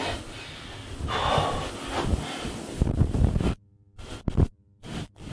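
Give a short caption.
A motor running.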